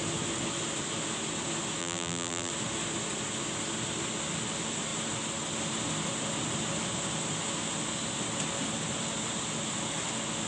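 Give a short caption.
Farm machine running steadily.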